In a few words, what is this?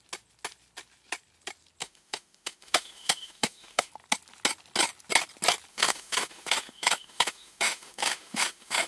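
wood chopping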